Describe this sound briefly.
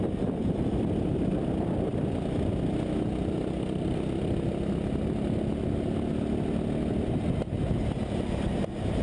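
Go-kart engine running at speed, heard from the driver's seat with heavy wind rush on the microphone.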